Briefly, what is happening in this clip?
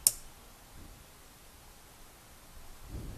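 A laptop heatsink's mounting tabs being bent back by hand.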